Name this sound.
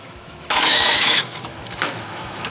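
cordless screwdriver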